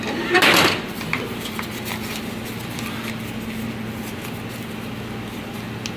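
A short scrape about half a second in, from a metal spoon working sauce out of a small ceramic bowl into a paper piping cone. After it comes a steady low hum with a few faint ticks while the paper cone is folded shut.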